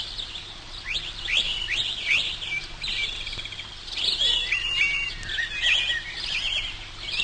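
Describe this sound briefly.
Eurasian coot chicks peeping.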